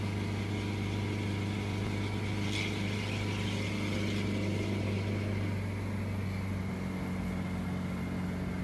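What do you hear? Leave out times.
Truck engine running, heard from inside the cab.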